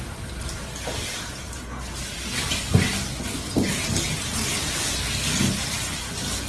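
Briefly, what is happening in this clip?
Handheld shower head spraying water onto a dog's coat.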